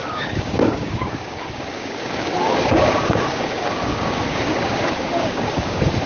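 Firewood being split with a long-handled steel blade: four sharp chops into wood, the loudest about half a second in and just before the end. Steady wind noise on the microphone runs underneath.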